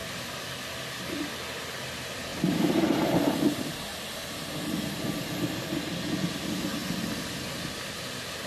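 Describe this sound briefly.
Single-handle chrome kitchen faucet running into the sink.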